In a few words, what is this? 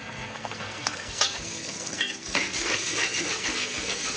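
frying eggs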